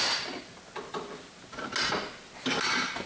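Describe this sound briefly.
Steel bench vise being cranked to squeeze short lengths of 42 mm steel pipe into an oval: irregular clicks, scrapes and short squeaks from the vise screw and handle, with metal knocking on the vise and workbench.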